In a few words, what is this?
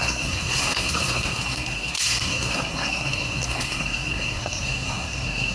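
campfire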